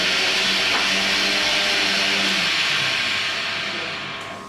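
A loud, steady hissing noise, with faint voices beneath it, fading away over the last second or so.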